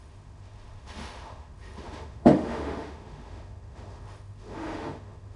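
A single sharp thud partway through, fading quickly, with a brief scraping rustle before it and another near the end.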